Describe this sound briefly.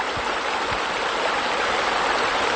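Steady rush of water spilling and splashing into a pool from its wall spillways.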